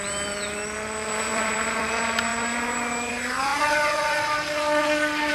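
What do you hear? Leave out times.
Radio-control model airplane's motor and propeller droning in flight.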